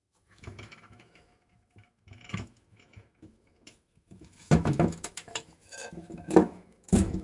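Hands handling a small steel wood stove: light metallic knocks and clatter as its parts are touched and moved, with a few louder knocks in the second half.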